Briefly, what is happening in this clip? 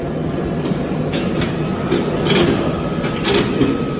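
Indoor background noise.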